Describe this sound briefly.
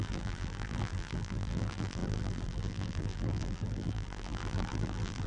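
Wind buffeting the microphone of a mountain bike rolling fast down a rough trail, with frequent small clicks and rattles from the tyres and bike over the trail surface.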